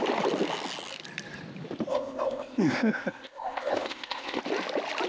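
A hooked smallmouth bass thrashing and splashing at the surface of a creek while it is played on the line.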